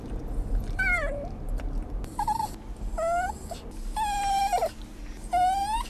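Italian greyhound crying in a car: about five separate high-pitched whines, some rising in pitch and some falling, over the steady low rumble of the car.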